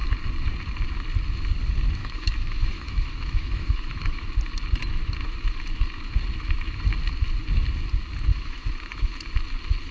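Mountain bike rolling along a gravel road, heard on the rider's action camera: a loud, gusty low rumble of wind on the microphone mixed with tyre noise, and a few small clicks and rattles.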